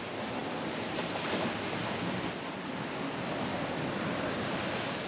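Surf from small waves washing up a sandy beach, a steady wash that swells and eases, falling off slightly near the end.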